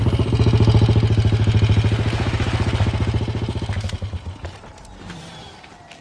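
Motorcycle engine chugging with a rapid, even pulse as it rides up and slows, fading away about three and a half to four and a half seconds in.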